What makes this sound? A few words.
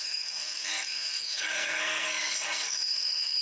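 bandsaw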